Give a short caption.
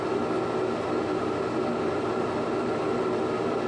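Glassblowing torch burning a big flame, a steady even rushing noise, while a hollow glass bulb is reheated in it.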